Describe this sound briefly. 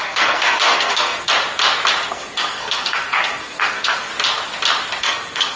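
Chalk writing on a blackboard.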